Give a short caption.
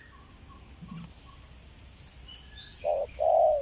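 Spotted doves cooing: low, repeated coo notes in bouts of three to a dozen or so.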